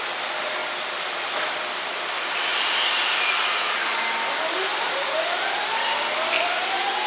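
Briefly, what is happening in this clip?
Sobu Line local electric train pulling away from the platform. Its traction inverter whine climbs in pitch in several rising steps as it accelerates, over a steady hiss.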